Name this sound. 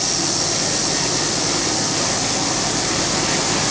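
diesel locomotive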